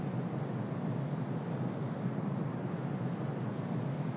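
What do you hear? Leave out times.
Steady blend of brown noise and white noise: an even, unchanging rush, heaviest in the low range with a hiss over it.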